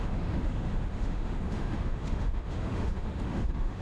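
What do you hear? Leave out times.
Wind buffeting the microphone: a steady, loud low rumble.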